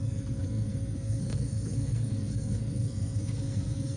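Ford 6.7 Power Stroke diesel fuel system priming with the key on after a CP4 bypass kit install. A steady hissing sound sits over a low hum. The owner takes it for air being purged from the fuel system.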